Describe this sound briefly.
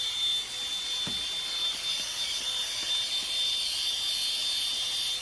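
Bullsone Power Max Ultra 12 V cigarette-lighter car vacuum running with a steady high motor whine as its brush nozzle works over a carpeted floor mat.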